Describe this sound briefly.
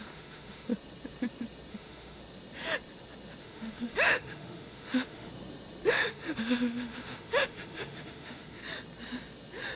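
A woman crying in fear: a run of sharp, shaky gasping breaths and small whimpers, coming irregularly.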